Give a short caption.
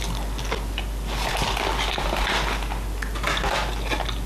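A person chewing a mouthful of sushi roll.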